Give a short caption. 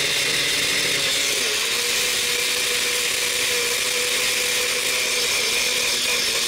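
Bullet-style personal blender starting abruptly and running steadily at full speed, grinding granulated sugar and cornstarch into powdered sugar.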